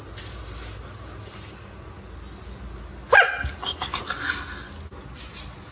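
A large frog gives one short, loud, yelping cry about three seconds in as it lunges at a fish held out to it. A few weaker calls and clicks follow over the next second or so.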